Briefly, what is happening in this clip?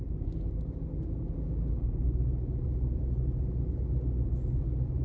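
Car engine and road noise heard from inside the cabin while driving.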